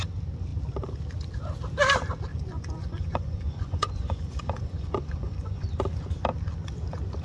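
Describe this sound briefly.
Scattered taps and clinks of dishes and utensils being handled.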